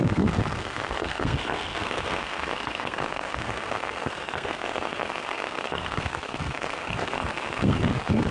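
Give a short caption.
Daytime aerial fireworks: a dense, rain-like crackle from crackling-star effects.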